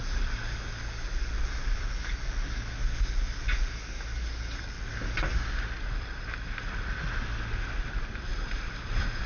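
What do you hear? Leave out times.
Steady low rumble of wind and choppy sea around a small fishing boat.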